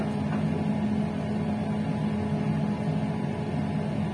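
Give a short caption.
Steady hum of a moving passenger train.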